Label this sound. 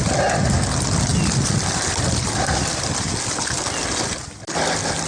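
wind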